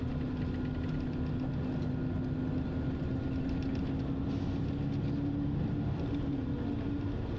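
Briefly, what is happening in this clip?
Steady running noise heard from inside a moving vehicle.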